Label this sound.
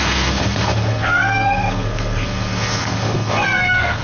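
cat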